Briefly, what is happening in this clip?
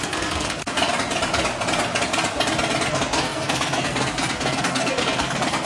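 Harley-Davidson Breakout's V-twin engine running through a newly fitted aftermarket exhaust, idling between several throttle blips that rise and fall in pitch.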